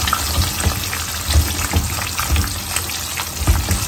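Silicone spatula stirring a thick tomato-cream sauce with chicken in a pan over a medium-low gas flame: a low sizzle with irregular soft knocks and scrapes of the spatula against the pan.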